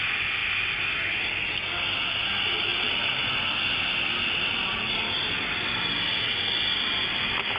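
Gas bench torch used for glassworking, burning with a steady hiss.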